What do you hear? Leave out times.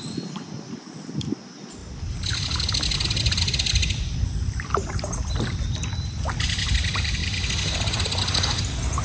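Kayak paddle strokes swishing in a slow river with insects buzzing, over a low rumble.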